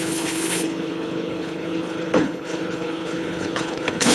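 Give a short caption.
Steady hiss of aerosol brake cleaner and compressed air from a blow gun, washing and drying a brake rotor hub. A low steady hum runs underneath.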